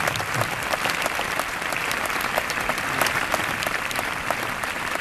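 Concert audience applauding: steady, dense clapping from many hands.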